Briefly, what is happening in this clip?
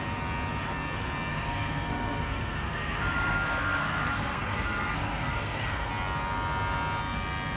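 Electric hair clippers running with a steady buzz as they shave hair down to the scalp.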